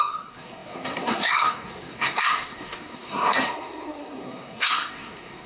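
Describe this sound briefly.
Pug barking in repeated bursts of quick, sharp barks.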